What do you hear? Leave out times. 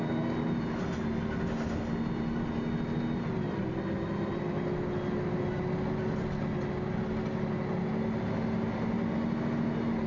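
Nissan Diesel Space Runner city bus's diesel engine pulling away from a stop.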